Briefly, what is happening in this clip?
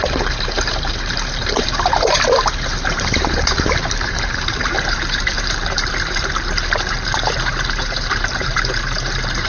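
Steady trickle of water in a garden pond, with a few sharp splashes and pops as koi and carp take floating food at the surface.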